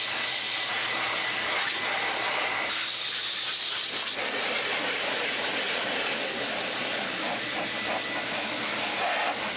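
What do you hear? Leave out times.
Vacuum cleaner running in reverse as a blower, a steady loud rush of air that blows dust out from around a refrigerator's condenser coil and fan. The hiss of the air swells and fades several times.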